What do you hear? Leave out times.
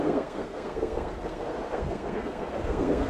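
Wind buffeting the microphone of a camera carried by a moving skier, mixed with the rushing scrape of skis sliding over packed snow, swelling and easing unevenly.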